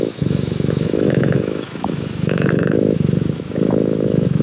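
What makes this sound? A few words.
cat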